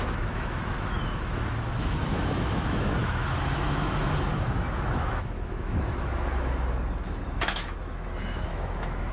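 Vehicle engines running steadily with road traffic noise, with a sharp metallic click about seven and a half seconds in.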